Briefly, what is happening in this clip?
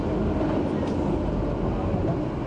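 A tram riding along its rails, heard from on board: a steady loud rumble of steel wheels on track with a low hum from the running gear.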